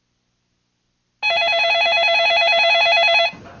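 Telephone ringing: one warbling ring that starts about one and a half seconds in and stops shortly before the end.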